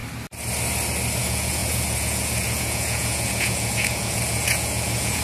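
A steady low hum with a high hiss over it, after the sound cuts out sharply just before half a second in. A few short faint high chirps come over it in the second half.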